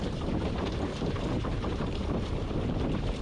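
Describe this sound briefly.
Wind buffeting the camera microphone as a mountain bike rolls fast over loose gravel. The knobby tyres crunch on stones and the bike rattles, with many small clicks throughout.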